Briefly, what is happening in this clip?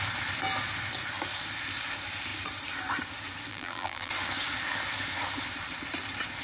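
Marinated mutton sizzling in hot oil in a metal kadai, stirred with a long metal spatula that scrapes and clicks against the pan at irregular moments. This is the dry sauté (kosha) stage, cooking off the raw smell of the garlic, onion, ginger and cumin.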